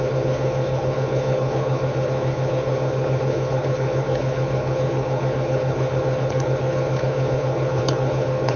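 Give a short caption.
Steady low electrical hum with a fast, even flutter, and a few faint clicks of computer keys or mouse buttons scattered through it.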